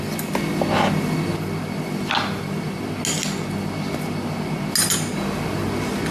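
A small dish clinking and tapping against a glass mixing bowl as butter is tipped into flour: a handful of short, sharp clinks, some ringing briefly, the loudest about four and a half seconds in.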